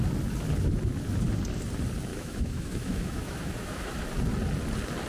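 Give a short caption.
Heavy rain falling steadily on pavement and road.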